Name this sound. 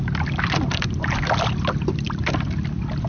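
water lapping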